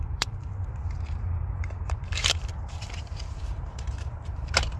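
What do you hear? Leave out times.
A few sharp clicks and short scrapes of small makeup containers and tools being handled.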